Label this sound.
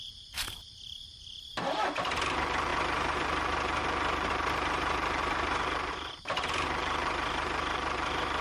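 toy motor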